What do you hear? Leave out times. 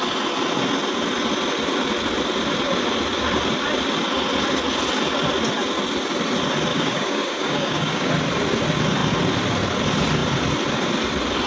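Gas brazing torch flame hissing steadily while a copper refrigerant-line joint is brazed.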